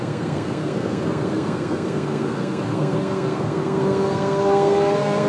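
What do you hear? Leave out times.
Steady road and tyre noise heard from inside a car at highway speed.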